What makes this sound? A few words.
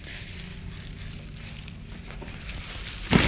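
handling noise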